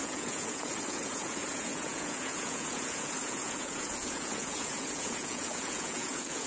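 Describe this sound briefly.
Steady rushing of a large, fast-flowing river.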